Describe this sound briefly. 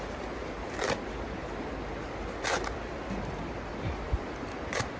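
Hands working at the open firebox of a small steel wood stove: a few faint clicks and rustles.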